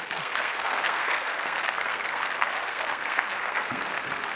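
Audience applauding at the close of a talk: dense, steady clapping that starts at once and holds at an even level.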